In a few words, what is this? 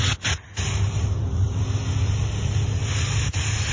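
hose spray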